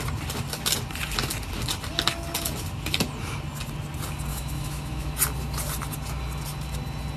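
Pokémon trading cards being handled and shuffled in the hands: scattered soft rustles and light clicks of card stock.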